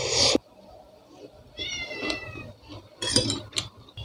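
Instant noodles slurped from a fork, then a short high mewing cry that falls slightly in pitch about two seconds in, then a few sharp clicks of a metal fork on a plate.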